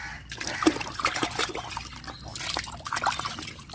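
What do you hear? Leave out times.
Aquarium items being scrubbed with a brush and rinsed by hand in a basin of water: steady splashing, dripping and brush scrubbing with small clicks.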